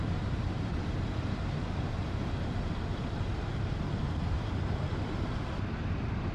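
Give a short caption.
Steady airport background noise: an even, continuous rumble of traffic and aircraft with a low hum and no distinct events.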